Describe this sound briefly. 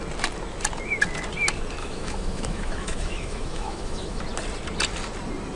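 Forest ambience.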